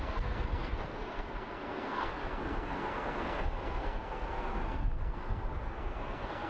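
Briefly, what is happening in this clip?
Jet airliner engines on landing and approach: a steady, loud rushing roar with a faint high whine that slowly falls in pitch.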